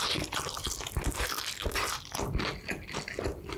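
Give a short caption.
Close-miked crunching and chewing of crispy honey-glazed Kyochon Honey Combo fried chicken.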